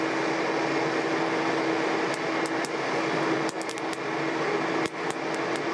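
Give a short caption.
Electric forge blower running steadily, driving air into a charcoal fire: a loud, even rush of air with a steady motor hum, and scattered sharp crackles from the burning coals.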